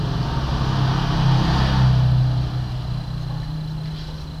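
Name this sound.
rooster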